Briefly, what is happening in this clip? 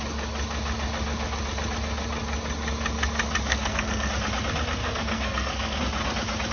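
Diesel engines running with a steady rhythmic chug: a công nông three-wheeled truck's engine running while a Kobelko SK350 excavator digs and loads dirt into its bed.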